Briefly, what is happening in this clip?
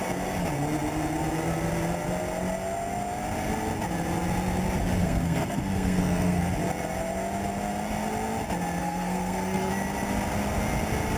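Race car engine heard from inside an open cockpit on track. The revs rise and drop back again and again as the car accelerates, shifts gear and brakes through the corners.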